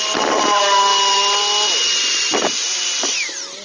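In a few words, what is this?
angle grinder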